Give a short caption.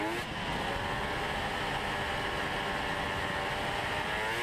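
Ski-Doo Mach Z snowmobile's home-ported two-stroke engine under way, its pitch climbing and falling repeatedly as the throttle is opened and eased off.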